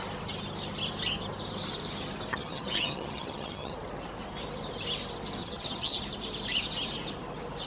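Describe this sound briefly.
Small finches, redpolls and siskins, twittering at a seed feeder: many short high chirps with patches of rapid chattering calls.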